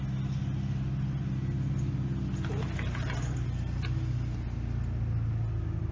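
Steady low engine hum running at an even pitch, with a few faint light clicks about two and a half to three and a half seconds in.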